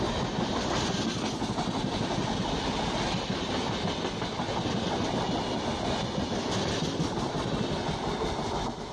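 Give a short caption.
LHB passenger coaches of an express train running past at speed: a loud, steady rush of steel wheels on rail with clicks as the wheels cross the rail joints.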